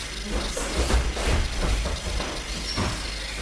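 Bare feet scuffing and slapping on grappling mats and heavy cotton jackets rustling as training partners grip and move, a quick irregular run of short scuffs and thuds over a low room rumble.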